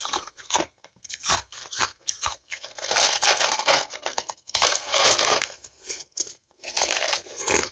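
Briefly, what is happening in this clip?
Chewing and crunching of thin, brittle sheets of frozen matcha ice: quick, irregular crackles throughout.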